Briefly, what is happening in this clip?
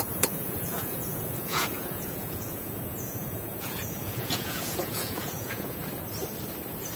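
Outdoor ambience dominated by insects.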